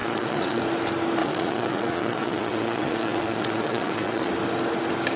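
Tomato and pepper sauce with sardines simmering in a stainless steel pot, a steady bubbling hiss with faint pops, over a steady low hum.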